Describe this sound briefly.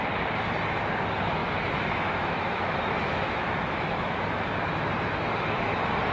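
Airbus A380-861's four Engine Alliance GP7200 turbofans running at low taxi power.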